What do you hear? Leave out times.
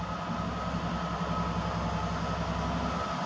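Freightliner Class 66 diesel locomotive's two-stroke V12 engine running under load as it approaches hauling a container freight train, growing steadily louder. A steady high whine rides over the low engine drone.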